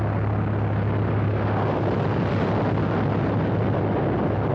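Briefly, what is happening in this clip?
Propeller-driven skydiving plane's engine droning steadily: a constant low hum under an even rushing noise.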